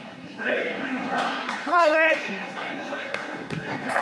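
Voices echoing in a large gym, with one loud, high-pitched shout about two seconds in and a few basketball bounces on the hardwood floor.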